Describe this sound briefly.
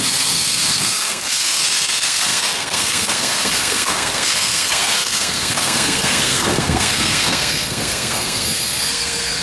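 Southern Railway 4501, a 2-8-0 steam locomotive, passing with a loud steam hiss and clicking of wheels on rail joints.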